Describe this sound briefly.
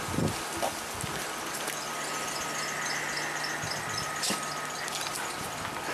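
Steady outdoor background noise with a faint hum, broken by a few brief knocks.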